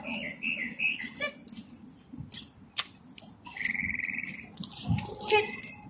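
Small birds calling: a few quick chirps in the first second and a rapid, even trill about four seconds in, with another call near the end. Scattered sharp clicks run through it.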